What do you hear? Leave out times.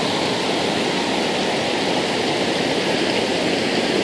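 Steady rush of water from a creek that heavy rain has flooded over its banks.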